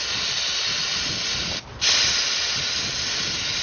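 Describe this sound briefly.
Aerosol can of starting fluid hissing as it is sprayed into the throttle body of a Buick Regal's 3.8 V6 that won't start.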